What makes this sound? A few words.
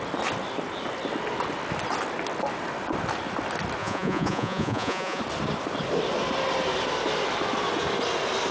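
dog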